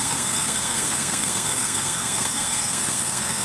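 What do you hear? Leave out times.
Portable bandsaw mill's engine running steadily under load while the band blade saws lengthwise through a white ash log. A faint high steady whine runs over the engine.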